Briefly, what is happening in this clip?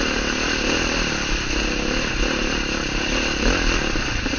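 KTM dirt bike engine running steadily through a long water crossing, with water splashing off the front wheel and the throttle varying a few times.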